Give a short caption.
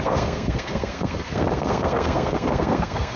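Wind buffeting the microphone over the rush of water along the hulls of a trimaran sailing at about 6 knots.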